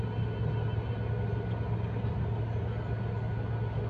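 Heavy truck's diesel engine running steadily at low revs, heard from inside the cab as an even low drone.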